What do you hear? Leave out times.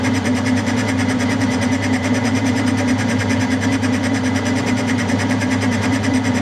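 Milling machine running a 60-degree dovetail cutter along the bedway of a cast-iron model lathe bed: a steady machining sound with a fast, even pulsing that does not change.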